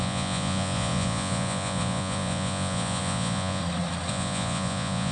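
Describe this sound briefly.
Combine harvester's diesel engine running steadily at a constant speed, an even low hum.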